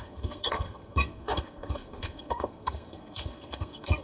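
Hands mixing food in a hammered metal colander: an irregular run of light clicks and taps, about a dozen, as the food and fingers knock against the metal. The loudest tap comes about three and a half seconds in.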